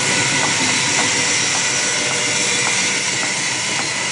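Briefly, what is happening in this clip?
Large sawmill band saw running and ripping through a log lengthwise.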